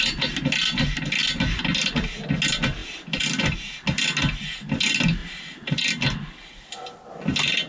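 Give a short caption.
Ratchet head of a torque wrench clicking in quick back-and-forth strokes as the nut on a Continental TPMS sensor's valve stem is run down against an aluminium alloy wheel rim.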